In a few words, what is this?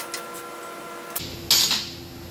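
impact wrench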